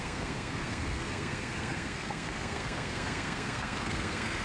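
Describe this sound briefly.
Steady rushing noise of river water flowing under the bridge, mixed with wind on the microphone.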